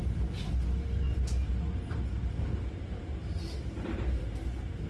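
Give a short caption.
Hankyu 3000 series electric train car running, heard from inside: a steady low rumble of traction motors and wheels, with a few sharp clicks from the track.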